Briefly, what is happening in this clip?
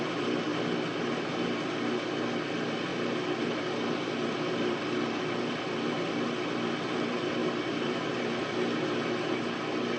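Atlas metal lathe switched on and running in reverse, spinning a spindle held in a collet chuck.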